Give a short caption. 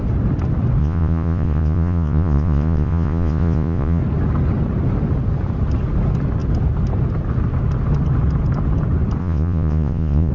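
SsangYong Rexton SUV driving along a dirt and gravel forest road: a steady low drone of engine and tyres, mixed with wind buffeting a microphone mounted on the hood.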